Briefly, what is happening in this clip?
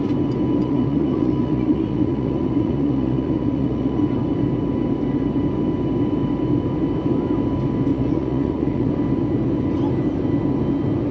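Steady engine and airflow noise inside the cabin of an Airbus A320neo in flight: an even, low rush with a faint steady whine above it.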